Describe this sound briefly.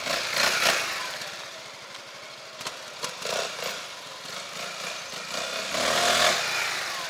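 Honda Forza 350 scooter's single-cylinder engine through its stock exhaust, opening up in four loud bursts as it rides around close by, with a lower, uneven running sound between them.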